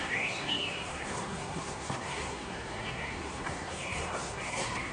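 Birds chirping and whistling in short, gliding phrases over a quiet background, with a faint click about two seconds in.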